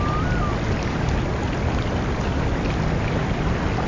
Soundscapes > Nature
life on the shoreline of the bay 2 - 12.25
An estuary soundscape. There is one loud bird close to the mic in the middle of the recording.
beach, birds, estuary, field-recording